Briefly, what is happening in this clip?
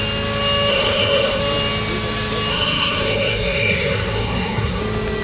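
Electric ducted fan of a small foam RC jet whining in flight, a steady high-pitched whine with several tones.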